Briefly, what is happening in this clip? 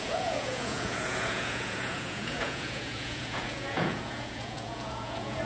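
Food and oil sizzling on a hot teppanyaki griddle.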